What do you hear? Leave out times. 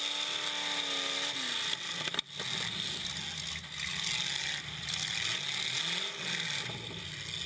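Demolition derby car's engine revving up and falling back again and again, heard from inside the stripped-out cab under loud, steady mechanical noise.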